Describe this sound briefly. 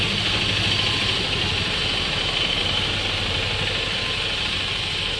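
An engine running steadily at idle: a continuous low rumble.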